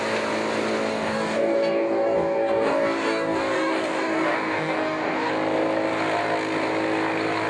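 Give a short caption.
Diesel engines of a Boxer 322D mini skid steer and a tow-behind drum wood chipper running as brush is fed into the chipper.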